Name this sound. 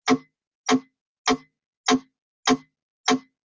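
metronome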